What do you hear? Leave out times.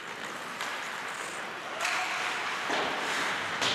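Ice hockey play: a steady scraping hiss of skates on the ice, with sharp clacks and thuds of sticks, puck and boards.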